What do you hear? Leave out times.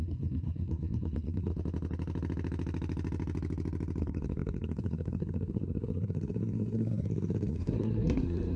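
Suzuki Boulevard cruiser motorcycle's engine running steadily at the petrol station, its note rising slightly.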